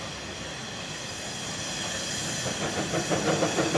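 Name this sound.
steam train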